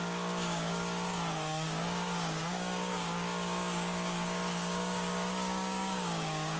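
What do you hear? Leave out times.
Gas two-stroke chainsaw running at high revs while carving into western red cedar, its pitch dipping briefly again and again as the chain loads up in the cut.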